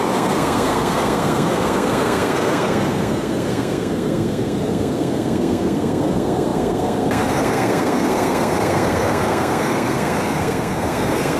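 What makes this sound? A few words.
ocean surf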